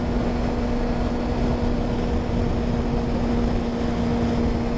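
Motorcycle engine running at a steady cruising speed, a constant unchanging drone, over a heavy rush of wind and road noise.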